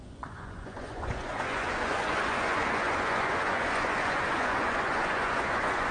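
Audience applauding. A few scattered claps come about half a second in, then the applause swells into a steady round by about two seconds in.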